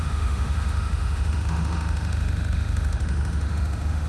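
A car engine idling: a steady low rumble.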